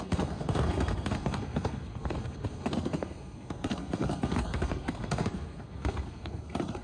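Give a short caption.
Large fireworks display: many aerial shells bursting in a dense, continuous barrage of bangs with no pause.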